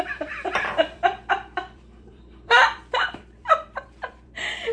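Women laughing hard in short, breathless, hiccup-like bursts, with a brief lull about two seconds in.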